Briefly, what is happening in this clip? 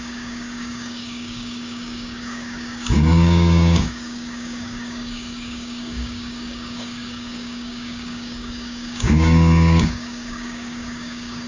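Hot air rework station's blower spinning up.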